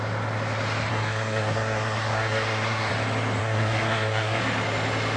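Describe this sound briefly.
Farm tractor engine running steadily as it pulls the laser plane, a constant low drone over an even rushing noise.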